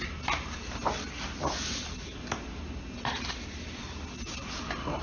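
Paper pages of a large, heavy hardcover book being turned and smoothed flat by hand: faint rustling with a few soft ticks.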